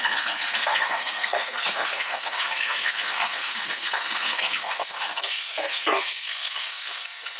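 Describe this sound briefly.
Hot oil sizzling steadily in a frying pan with a few clicks of a spoon against the pan.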